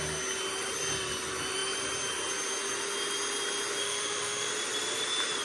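Electric hand mixer running steadily with a whine, its beaters churning thick investment slurry in a cup. Near the end its pitch falls as it winds down.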